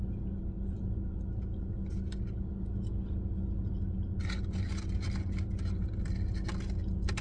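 Steady low hum of an idling car, heard from inside the cabin, under quiet eating sounds. About four and a half seconds in, and again near the end, there are short crackly bursts as the paper fry box is handled and fries are picked out.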